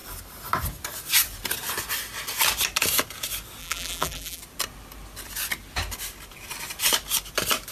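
Scored cardstock being folded and burnished with a bone folder: faint, scattered short scrapes of the folder rubbing along the creases, with a few light taps.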